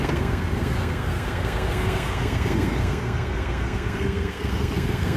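Street traffic: passing vehicles, a motorcycle among them, a steady low rumble that swells about two and a half seconds in and again near the end.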